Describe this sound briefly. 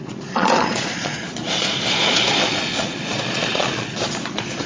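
Rubbing and scraping of a handled camera against wooden and carpeted surfaces.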